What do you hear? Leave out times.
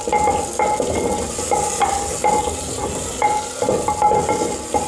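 Onions and fresh tomato slices sizzling in hot oil in a clay cooking pot, stirred with a wooden slotted spoon that knocks and scrapes against the pot's sides.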